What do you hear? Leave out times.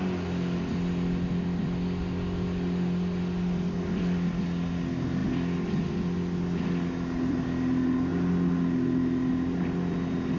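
Jet boat engine running steadily while the boat is under way, over a rushing haze of water noise.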